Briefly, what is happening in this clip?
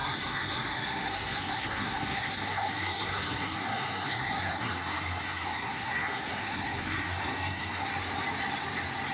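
Belt-driven wheat thresher running steadily while threshing wheat, powered by a tractor, with a steady low engine hum.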